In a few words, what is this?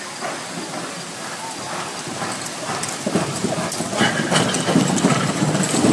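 horse hooves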